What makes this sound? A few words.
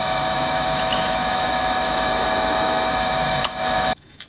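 multimeter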